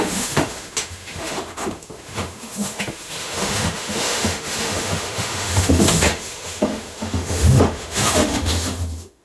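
Cardboard boxes scraping and rubbing against each other as an inner carton is pulled out of an outer shipping carton, with a few dull knocks, the loudest about seven and a half seconds in.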